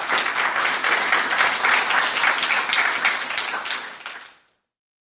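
Audience applauding after a talk, a dense patter of many hands clapping that fades out about four and a half seconds in.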